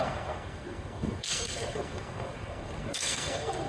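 Steel longswords clashing twice, about a second and a half apart: sharp metallic strikes, the second louder and ringing briefly.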